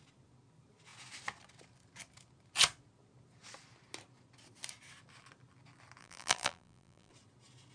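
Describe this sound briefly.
Sheet of paper being sliced with a miniature pearl-oyster-shell kitchen knife: a few short, crisp cutting and paper-rustling sounds.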